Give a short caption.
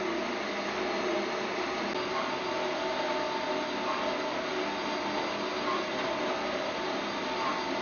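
Metal-cutting band saw running its blade through a red steel pipe: a steady machine sound with several held tones.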